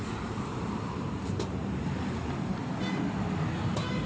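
Steady road traffic noise, with two sharp clicks, one about one and a half seconds in and one near the end.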